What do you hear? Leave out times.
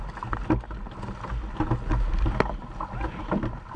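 Outrigger canoe under race paddling: paddle blades striking and pulling through the water with irregular splashes, and water rushing along the hull over a steady low rumble.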